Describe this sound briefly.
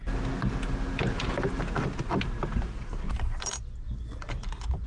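Irregular small metallic clicks and rattles from a toggle switch and its mounting nut being handled and fitted into a hole in a car's dash panel.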